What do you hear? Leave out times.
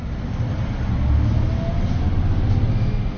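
Hyundai New Super Aerocity city bus's C6AF CNG engine running under load with a low rumble, its engine and drivetrain note rising as the bus pulls away and accelerates.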